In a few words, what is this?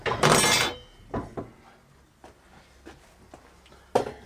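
wire shelf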